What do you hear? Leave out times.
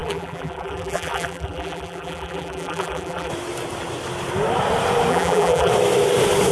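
Sea-Doo GTi jet ski engine droning as the ski runs across the water.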